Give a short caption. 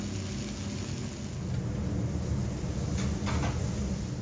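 A steady low drone of commercial kitchen equipment.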